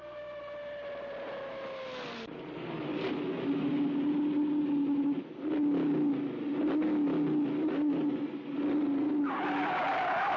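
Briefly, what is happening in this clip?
Race car engine running at speed on a film soundtrack.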